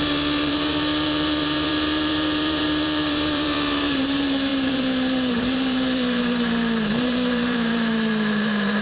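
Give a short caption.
Kawasaki ZX-10R's inline-four engine at high revs on track.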